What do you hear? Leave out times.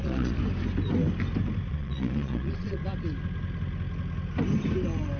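A vehicle engine idling steadily, with a few sharp metallic knocks.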